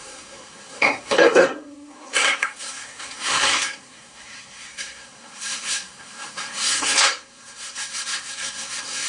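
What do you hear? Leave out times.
A cloth rubbing and wiping over aluminium parts, degreasing them with wax and grease remover, with scattered sharp knocks and clunks.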